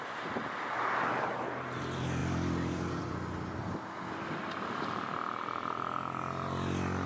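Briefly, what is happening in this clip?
Road traffic: cars and a bus going by one after another, their noise swelling and fading.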